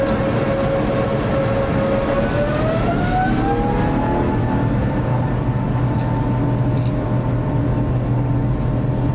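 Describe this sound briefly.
The Airbus A350-900's two Rolls-Royce Trent XWB turbofans, heard from inside the cabin, spooling up to takeoff thrust.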